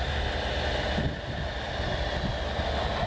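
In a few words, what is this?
truck engine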